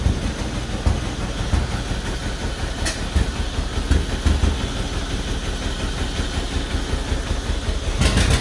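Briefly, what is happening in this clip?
1949 John Deere B's two-cylinder engine running with an uneven popping beat on its first start after a rebuild, not yet running smoothly.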